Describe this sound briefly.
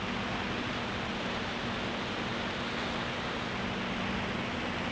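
DJI F550 hexacopter's six brushless motors and propellers running in flight, heard from a camera on the craft: a loud, steady hum over a hiss of rushing air, its pitch shifting slightly a couple of times as the motor speeds change.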